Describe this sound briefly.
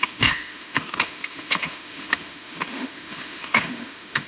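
Irregular metal clicks and knocks from working a chain and jack on an old rail.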